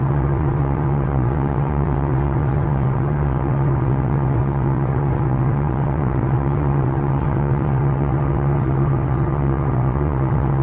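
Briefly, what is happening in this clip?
Steady cabin drone of a Boeing 737 MAX 8 in flight, heard from a seat beside the wing: CFM LEAP-1B turbofan engines and rushing airflow, with a strong low hum under an even roar.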